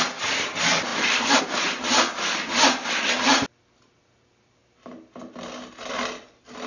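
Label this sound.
handsaw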